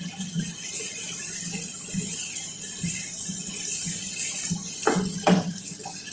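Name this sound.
frying pan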